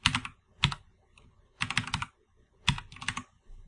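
Computer keyboard typing, keystrokes coming in about four short quick bursts as an IP address is entered into a form field.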